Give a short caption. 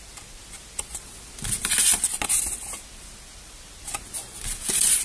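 Small printed paper cards being handled one by one.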